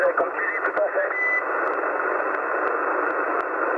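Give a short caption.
A CB transceiver's speaker receiving upper-sideband on channel 27: a weak distant station's voice, too buried to make out, under a steady hiss confined to a narrow voice band.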